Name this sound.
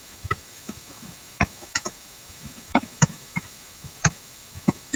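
clicks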